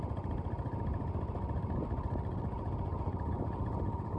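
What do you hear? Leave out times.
Engine and tyre noise of a vehicle driving steadily along a paved road.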